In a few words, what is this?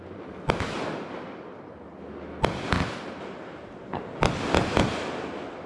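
fireworks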